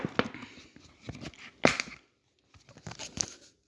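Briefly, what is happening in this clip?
Milk squirting from a model cow's teat into a stainless steel pail: a hissing, splashing stream with irregular crackles and knocks.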